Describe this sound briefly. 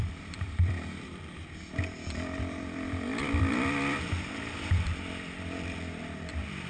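Yamaha YZ250F four-stroke single-cylinder dirt bike engine heard through a helmet camera, revving up and down over and over as it is ridden round a motocross track, with low thumps and rumble on the microphone.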